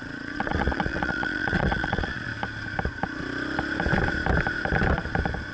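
Yamaha TTR125 dirt bike's single-cylinder four-stroke engine running under throttle, rising in pitch twice as it accelerates, with frequent knocks and rattles from the bike jolting over rough ground.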